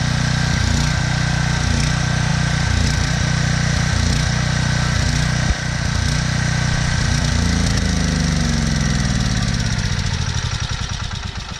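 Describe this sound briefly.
A Troy-Bilt 8000-watt generator's 15 hp Briggs & Stratton engine runs steadily with its fuel shut off, burning the carburetor dry.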